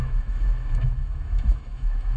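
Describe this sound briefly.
Off-road 4x4's engine running under load, heard from on board, as it drives over rough ground.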